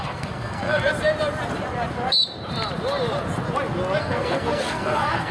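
Spectators' voices chattering on the sidelines, several people talking over one another, with one sharp click about two seconds in.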